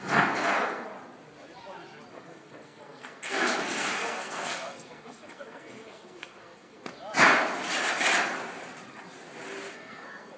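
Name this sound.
metal sheets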